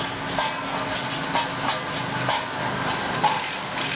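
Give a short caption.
Machinery noise in a metal workshop.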